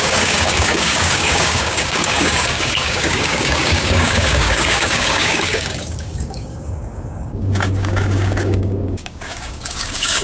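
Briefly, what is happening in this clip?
Toilet flushing.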